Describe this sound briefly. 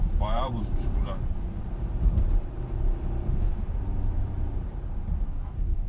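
Mercedes car's engine and tyre rumble heard from inside the cabin while driving, the engine note rising and falling with the throttle.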